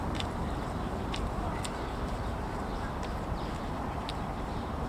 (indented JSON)
{
  "title": "yard, Lasnamae, evening",
  "date": "2011-04-20 18:15:00",
  "description": "yard, evening, kids",
  "latitude": "59.44",
  "longitude": "24.87",
  "altitude": "47",
  "timezone": "Europe/Tallinn"
}